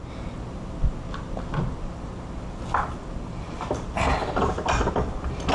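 Metal objects being handled and set down on a workbench: a few short clinks and knocks scattered over several seconds.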